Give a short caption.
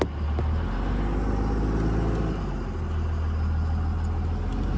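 Truck engine running under load as it crawls up a rocky trail, its low drone shifting in pitch as the throttle changes.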